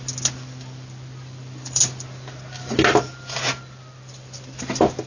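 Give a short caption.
Scattered clicks and taps of hand tools being handled on a workbench.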